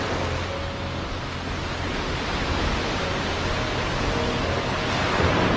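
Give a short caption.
Sea waves washing onto a sandy beach.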